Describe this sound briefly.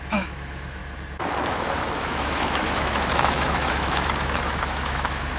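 A person makes four short throaty sounds.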